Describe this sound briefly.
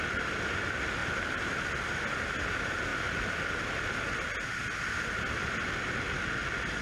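Freefall wind on a skydiver's camera: after a short stretch of aircraft noise at the open door.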